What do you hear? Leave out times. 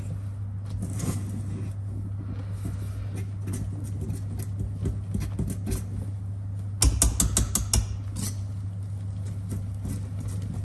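Wire balloon whisk beating thick, foamy cake batter by hand in a stainless steel mixing bowl.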